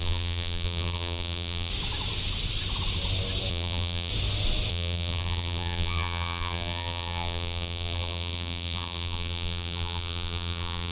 羊稠坑, Luzhu Dist., Taoyuan City - Near high-speed railroads
Near high-speed railroads, traffic sound, birds sound, Cicada cry, Dog sounds
27 July 2017, 07:52